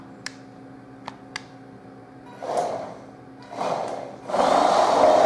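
A few faint clicks, then a toy RC car's small electric drive motor and gears running in two short bursts and then steadily from about four and a half seconds in, with a faint wavering whine.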